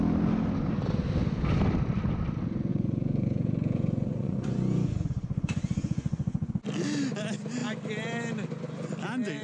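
Motor scooter engine running on the road with wind rush, the engine note changing as the scooter slows to pull into a parking bay. About six and a half seconds in it cuts off abruptly, and voices follow.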